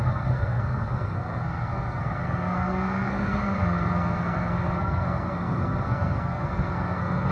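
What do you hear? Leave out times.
Ferrari California's V8 exhaust, heard from the rear of the car, running steadily at a low cruising pace.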